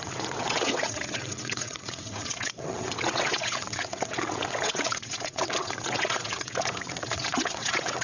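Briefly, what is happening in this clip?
Hands crumbling dry sand-cement lumps into a basin of water and kneading them into a slurry: continuous gritty crackling mixed with wet sloshing.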